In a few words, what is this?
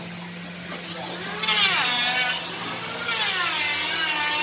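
power tool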